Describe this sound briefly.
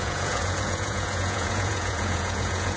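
Datsun 260Z inline-six engine running with a noise that was traced to a bad alternator.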